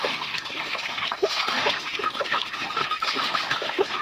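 Water running from an outdoor tap, trickling and splashing through cupped hands, with a steady patter of small drips and splashes.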